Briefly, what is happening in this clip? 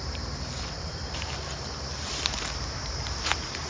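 Insects chirring steadily in a high, unbroken buzz, over a low rumble.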